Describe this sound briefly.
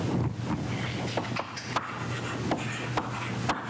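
Chalk writing on a blackboard: a quick run of sharp taps and scratchy strokes as letters and symbols of an equation are written, over a steady low room hum.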